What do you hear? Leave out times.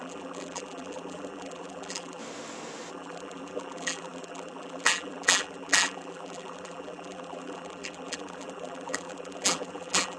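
Hand hammer striking a red-hot steel bar on an anvil, each blow ringing briefly.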